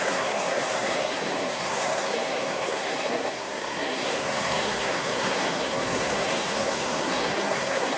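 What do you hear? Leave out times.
Freight train of covered hoppers and gondolas passing close by.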